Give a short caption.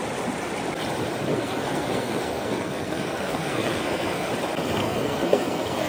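Steady rushing of running water, its tone shifting abruptly a few times.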